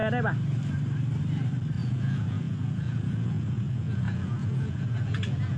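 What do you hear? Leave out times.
A steady low rumble of motorcycle engines idling in the street.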